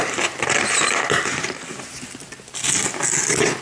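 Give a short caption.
Packing tape being picked at and peeled off a cardboard shipping box.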